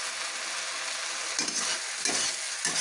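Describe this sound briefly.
Tomato masala with fried potatoes sizzling in a metal kadai while a metal ladle stirs it, scraping and clinking irregularly against the pan.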